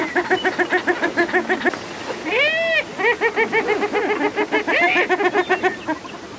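Prairie-chickens calling on their display ground: quick runs of cackling notes, several a second, with a loud rising-and-falling whooping call about a third of the way in. The calling dies down near the end.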